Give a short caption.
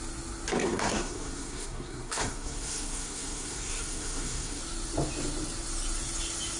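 A thin crêpe lifted by hand and flipped over in a nonstick frying pan.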